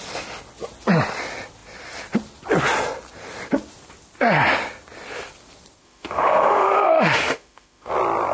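A man grunting and groaning with effort as he hauls on a rope: a string of short cries that fall in pitch, with a longer, louder groan about six and a half seconds in.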